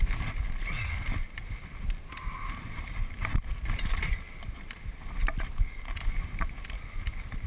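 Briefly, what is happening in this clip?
Mountain bike riding fast down a dirt singletrack: wind buffeting the microphone and a low rumble of tyres on the trail, with scattered clicks and rattles from the bike over bumps.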